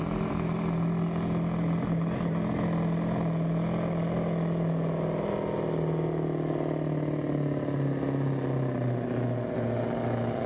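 Scania V8 diesel of a pulling truck at full throttle under load, a steady deep rumble. Its revs sink slowly over the second half.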